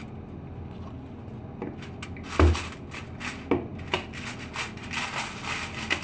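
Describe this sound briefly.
Aluminium kitchen foil being pulled off a roll and smoothed by hand, crinkling and rustling with sharp crackles.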